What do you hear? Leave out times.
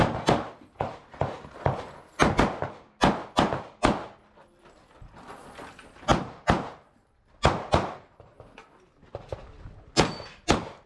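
Glock 45 9mm pistol fired in rapid pairs and short strings, with brief pauses between groups as the shooter moves between targets.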